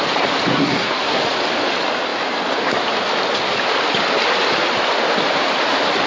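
Fast, swollen river in flood with ice along its banks, the current rushing steadily under a wooden footbridge.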